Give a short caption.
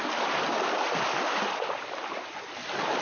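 Small waves breaking gently at the water's edge and washing up a sandy beach.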